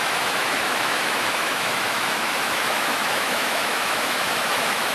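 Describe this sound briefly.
Rocky stream water rushing steadily over rocks.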